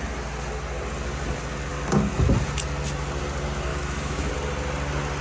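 Steady low machine hum while bedding is stuffed into a washing machine drum by hand, with a couple of knocks about two seconds in as it bumps the machine.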